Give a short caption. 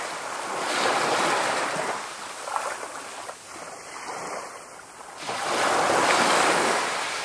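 Ocean waves breaking and sliding up a beach.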